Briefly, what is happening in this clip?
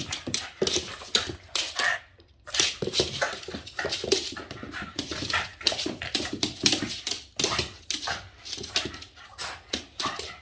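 Boston terrier barking in bursts during excited play.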